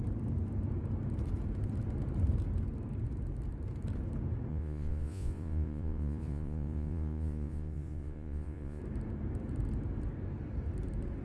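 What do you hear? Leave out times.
Car driving on a road, its engine and tyres making a steady low rumble as picked up by a dashboard camera inside the car.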